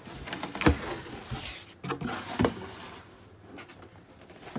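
Cardboard boxes being handled on a table: a black shoe box and a brown shipping box knocking and rustling against each other and the tabletop. The loudest knock comes about a second in and another about two and a half seconds in.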